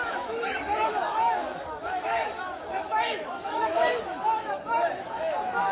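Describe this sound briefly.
A crowd of men all talking at once, many voices overlapping in a continuous chatter.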